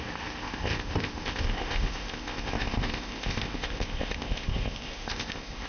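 Mountain bike descending a dirt singletrack: tyres rolling over the trail and the bike rattling, with frequent sharp knocks and clicks, over a steady low rumble of wind on the microphone.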